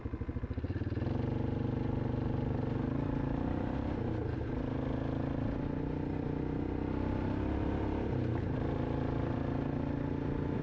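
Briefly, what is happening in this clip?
2006 Arctic Cat 500 ATV's single-cylinder four-stroke engine running while riding.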